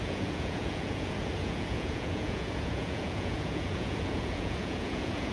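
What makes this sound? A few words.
stream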